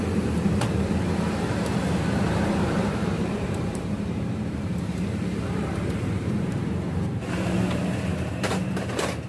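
Steady low hum with a few light clicks and plastic rattles as a wiring connector is handled inside a Canon imageRUNNER copier. Near the end the hum drops away, and the copier's main power rocker switch gives one sharp click.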